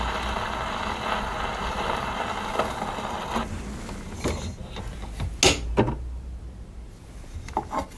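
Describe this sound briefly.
Portable wind-up gramophone: the needle hisses steadily in the run-out groove of a 78 rpm shellac disc.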